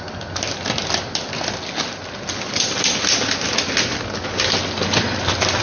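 Zip-top plastic bag crinkling and rustling in the hands as it is held up and closed with floured fish inside: irregular crisp crinkles that start about half a second in and grow louder and busier about halfway through.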